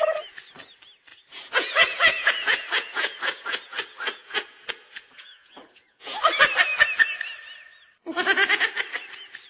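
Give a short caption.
Rapid, high-pitched cackling laughter in three stretches, with short breaks between them.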